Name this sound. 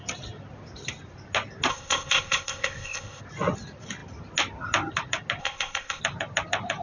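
goat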